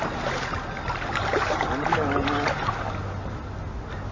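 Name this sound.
water splashing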